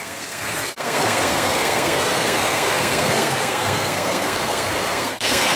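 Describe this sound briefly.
Steady rain hissing down.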